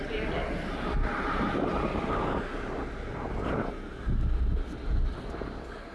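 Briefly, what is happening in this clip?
Wind buffeting the microphone in several sudden gusts over the ferry's steady low rumble on the open deck.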